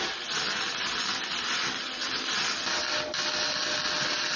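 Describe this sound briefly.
Electric arc welding on the steel tube frame: the arc gives a steady crackling, frying hiss.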